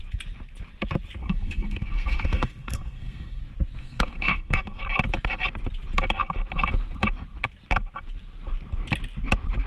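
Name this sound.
handling noise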